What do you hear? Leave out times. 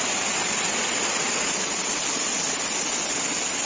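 Waterfall water rushing and splashing steadily.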